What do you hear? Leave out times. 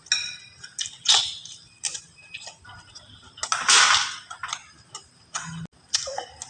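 A metal spoon clicking and scraping in a ceramic rice bowl, mixed with chewing and lip sounds of eating.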